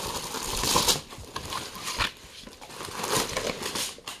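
Packaging crinkling and rustling with small irregular knocks as items are unpacked and handled by hand, loudest in the first second.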